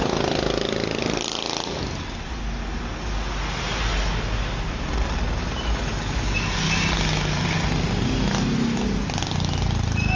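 Street traffic: motor vehicle engines running close by, one falling in pitch as it passes about half a second in, over a steady low rumble.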